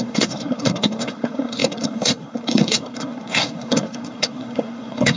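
Knife slicing through a raw sweet potato, the blade knocking on a plastic cutting board in short, irregular chops about one or two a second.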